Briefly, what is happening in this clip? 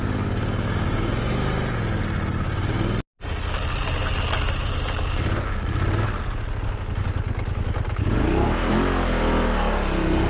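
Off-road motorcycle engine running hard, its revs rising and falling over and over, as the bike is pushed through deep sand.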